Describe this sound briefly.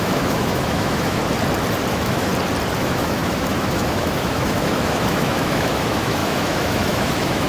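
Shallow stream of water running over beach sand toward the sea, breaking into small standing waves: a steady rushing, babbling flow.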